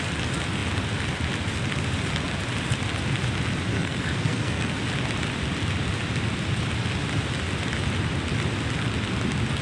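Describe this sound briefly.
Steady, even hiss of falling rain.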